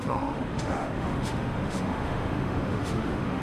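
A marker pen writing on a whiteboard, a handful of short, scratchy strokes, over a steady, loud background noise.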